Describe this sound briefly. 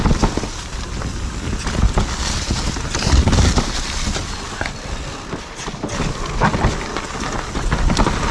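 Wind rushing over the microphone and the rumble and rattle of an e-mountain bike riding over a trail. The noise swells and falls, with sharp knocks here and there.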